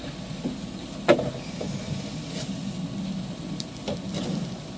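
Putty knife scraping and smearing thick two-part fairing compound across a mixing board as it is mixed, with small ticks and one sharp tap of the blade on the board about a second in.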